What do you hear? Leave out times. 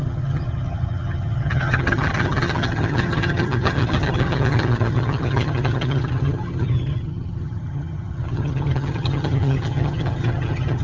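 Diesel engine of a Komatsu D20P small crawler bulldozer running hard with a rapid clatter, its note dropping and picking up again several times as the load changes.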